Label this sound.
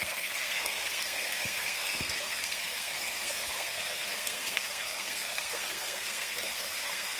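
stream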